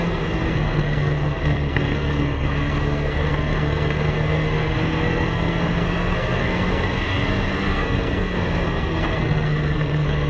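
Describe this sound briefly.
Race car engine at racing speed, heard through an onboard camera.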